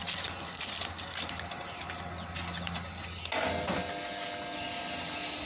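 Electric hoist of a 7.5-ton goliath crane worked by radio remote: a steady electric hum, a loud clunk a little past halfway with a smaller knock just after, then the motor running with an added higher steady hum.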